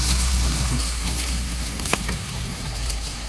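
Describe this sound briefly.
Birds chirping.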